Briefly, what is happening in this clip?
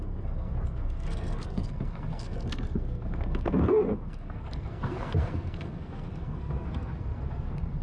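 Wind buffeting the microphone and water lapping against a plastic kayak hull at sea.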